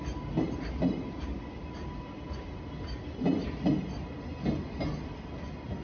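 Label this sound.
freight train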